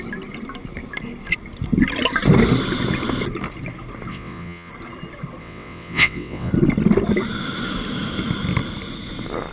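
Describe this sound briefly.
Scuba divers' exhaled air bubbling and gurgling underwater, heard muffled through an underwater camera housing, in several surges with quieter stretches between.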